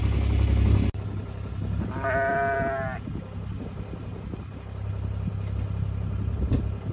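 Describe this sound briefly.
Steady low rumble throughout, with a flock of sheep close by.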